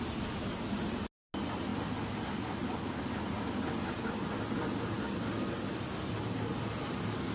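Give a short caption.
Sand washing plant running: a bucket-wheel sand washer, a vibrating dewatering screen and a conveyor give a loud, steady noise of machinery and wet sand slurry.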